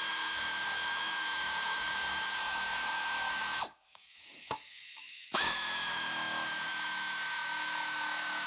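Pneumatic air shears cutting 18 gauge sheet steel: a loud steady high whine over a hiss. It stops about three and a half seconds in, a couple of clicks follow, and it starts again about five seconds in.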